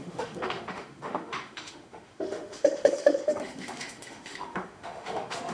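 Backgammon checkers clicking and clacking as they are picked up and set down on the board, with a louder run of rattling knocks about halfway through.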